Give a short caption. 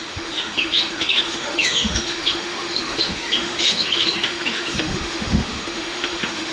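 A flock of white Java sparrows chirping: many short, high calls scattered throughout, several close together in quick runs, with a few dull low thumps in between.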